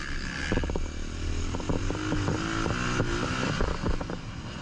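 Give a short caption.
Honda 250 motocross bike's engine revving hard and backing off over and over, its pitch rising and falling, with a steady stream of rattles and knocks from the bike over the rough track.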